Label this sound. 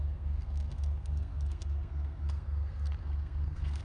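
machine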